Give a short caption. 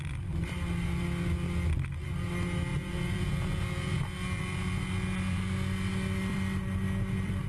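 Spec Miata (Mazda MX-5) race car's four-cylinder engine under sustained throttle, heard through an onboard camera with wind and road noise, its pitch climbing slowly and steadily.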